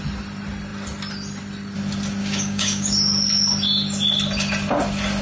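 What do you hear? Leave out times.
Blue-and-yellow macaw shifting and climbing on its perch stand: faint scratching and ticking of claws and beak on the wood and metal.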